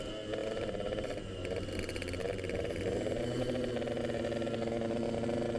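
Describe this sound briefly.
Yamaha RX-King's 135 cc two-stroke single-cylinder engine running under way, heard from the rider's seat.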